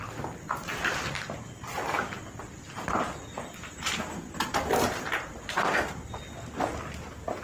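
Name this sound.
footsteps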